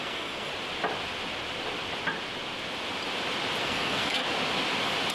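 Steady hiss of background noise, with a few faint metal taps and, near the end, a quick run of ratchet clicks as a wrench and ratchet tighten the lock nut on a mower deck's guide-roller axle.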